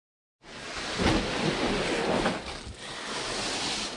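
Large cardboard boxes being handled and shifted, rustling and scraping, starting about half a second in with a heavy thump soon after.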